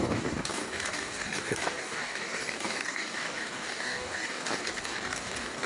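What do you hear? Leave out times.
Bicycles rolling along a gravel forest track: steady tyre noise with scattered crunches and rattles.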